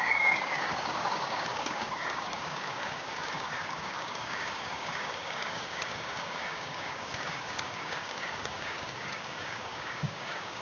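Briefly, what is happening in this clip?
OO gauge model trains running along the track: a steady whirr with light regular ticking from the wheels.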